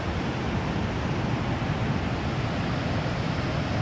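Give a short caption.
Steady rush of a mountain creek cascading over low rock ledges and tumbling through rocky rapids.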